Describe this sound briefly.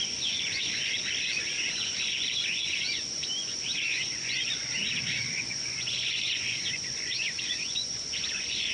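Outdoor bush ambience: a dense, continuous chorus of many small bird chirps and calls, over a steady high-pitched whine.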